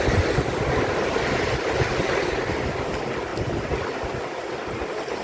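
Sea surf on a sandy beach: small waves breaking and washing up the shallows in a steady rush, easing a little in the second half. Wind buffets the microphone with low rumbles.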